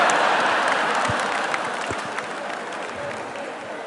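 Audience applauding, loudest at the start and dying away over a few seconds.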